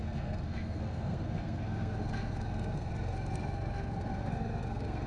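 Onboard sound of an ATV engine running steadily and loudly while riding along a dirt trail.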